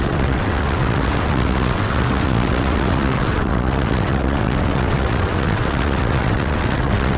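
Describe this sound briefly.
Beechcraft Bonanza B35's piston engine and propeller running steadily under heavy wind rush on an outside-mounted camera, as the plane banks onto final approach and lines up with the runway.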